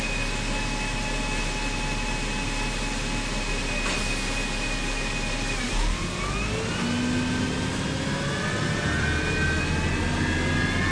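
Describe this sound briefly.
1998 New Flyer C40LF bus with a Cummins C Gas Plus engine modified to burn a hydrogen–natural gas blend, heard from inside the passenger cabin. It runs steadily with a high whine.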